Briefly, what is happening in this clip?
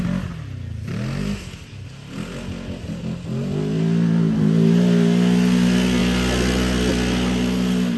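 Off-road side-by-side buggy's engine running as it drives across a grassy field, its pitch rising and falling with the throttle.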